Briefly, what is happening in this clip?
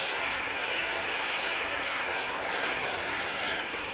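Boeing 737-800's CFM56-7B turbofan engines at takeoff thrust as the airliner rolls down a wet runway: a steady jet roar with a high fan whine.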